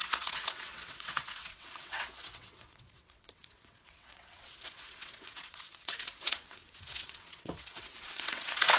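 Bubble wrap crinkling and rustling as hands unwrap it, in uneven bouts with a quieter stretch in the middle and the loudest crinkling near the end.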